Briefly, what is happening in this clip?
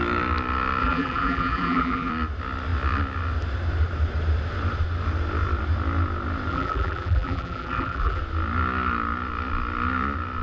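Enduro motorcycle engine running under load as the bike is ridden over a rough dirt track.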